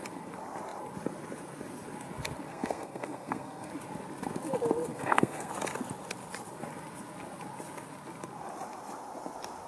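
Hoofbeats of a horse being led at a walk over frozen ground strewn with hay and thin snow: irregular soft clops and crunches. A brief voice-like sound comes about four and a half seconds in.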